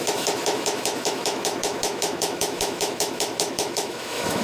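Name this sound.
hammer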